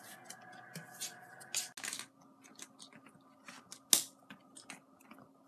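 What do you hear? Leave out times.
Kittens scrambling and playing: scattered light taps, scratches and clicks of paws and claws on a cardboard scratcher and a wooden floor.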